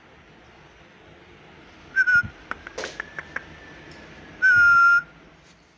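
Two high whistles, a short one about one and a half seconds in and a louder, longer, steady one around four and a half seconds in, with a few sharp clicks between them.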